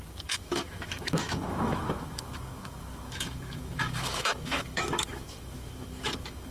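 Rear rack-mounted e-bike battery being handled and slid into its mount on the metal rear rack: a run of sharp clicks and knocks, the loudest a little under four and a half seconds in.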